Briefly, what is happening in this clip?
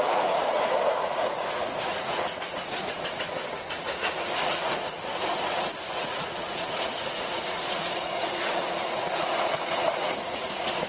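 Loaded container flat wagons of an intermodal freight train rolling past, with a steady rumble and wheels clattering over the rail joints.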